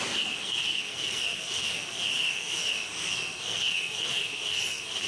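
ICE high-speed train passing close by at speed: a steady rushing noise with a high whine that pulses about three times a second.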